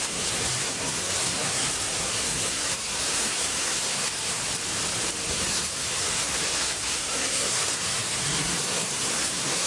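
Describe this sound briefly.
Heavy rain pouring down, a loud, steady, dense hiss.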